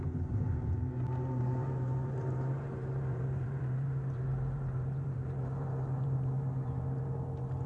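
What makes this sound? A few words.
boat engine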